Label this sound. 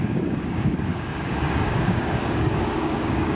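vehicle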